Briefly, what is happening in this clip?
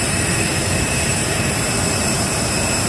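Parked airliner's auxiliary power unit running: a steady, unchanging jet-turbine whine, with several high whistling tones over a constant rumble.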